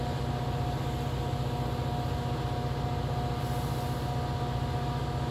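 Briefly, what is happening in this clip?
Metra EMD F40PH diesel locomotive with a 16-cylinder two-stroke engine, running close by: a loud, steady low drone with several steady higher tones above it. A few short clicks come through.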